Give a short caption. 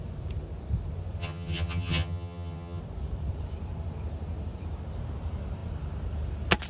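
Air rifle firing.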